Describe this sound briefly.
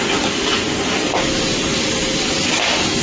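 A steady hiss.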